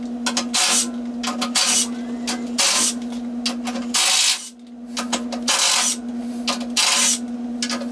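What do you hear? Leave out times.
Cordless drill running steadily at one pitch against the sheet-metal panel of a furnace heat exchanger.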